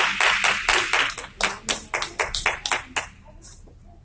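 Hand clapping: a run of distinct claps, about six a second, that dies away a little after three seconds in.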